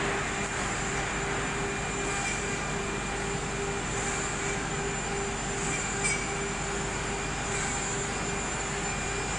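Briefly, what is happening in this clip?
SUDIAO SD-1325S automatic-tool-changer CNC router running a drilling job, with a steady spindle whine over machine and dust-extraction noise.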